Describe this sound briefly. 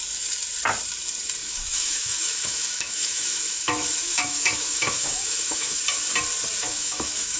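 Chopped onion and garlic sizzling as they sauté in a stainless steel pot, stirred with a wooden spoon that scrapes the pot bottom.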